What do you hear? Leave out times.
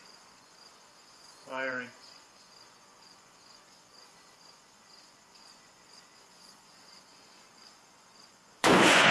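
Crickets chirring steadily.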